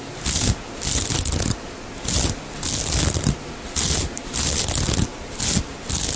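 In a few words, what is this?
scrubbing pad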